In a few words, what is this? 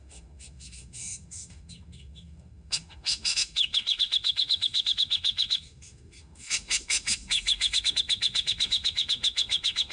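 bulbul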